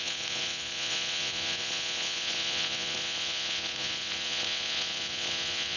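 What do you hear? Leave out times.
AC TIG welding arc on aluminium, run at about 100 amps.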